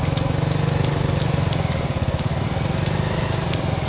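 Several motorcycle engines running at low speed close by, a steady low rumble, with faint scattered clicks.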